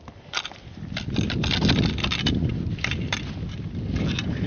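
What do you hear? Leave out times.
Ice axe picks scraping and clicking on rock during dry-tooling, with metal climbing gear clinking.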